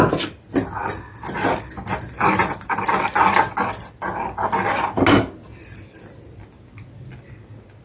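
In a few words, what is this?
ladle stirring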